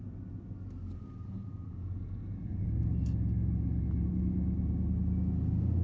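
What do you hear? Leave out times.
Exhaust note of a 1990 Chevy K1500's 5.7-litre 350 V8, heard from inside the cab while driving, through a new exhaust with a dual in/out muffler and no catalytic converter.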